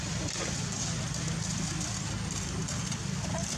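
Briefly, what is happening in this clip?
Outdoor background with a steady low hum and a few scattered sharp clicks and rustles.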